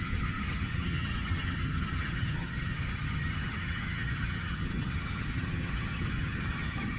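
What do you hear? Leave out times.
Water-powered funicular car of the Lynton and Lynmouth Cliff Railway running down its steep track: a steady rumble and rushing noise.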